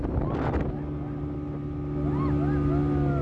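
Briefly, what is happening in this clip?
Speedboat engine running at a steady pitch while the boat moves through the water.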